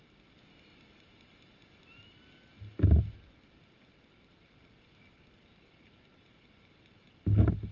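Two loud, dull, low thuds about four and a half seconds apart, picked up by an underwater camera over a faint steady hiss.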